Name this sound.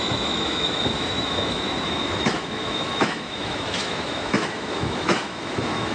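electric train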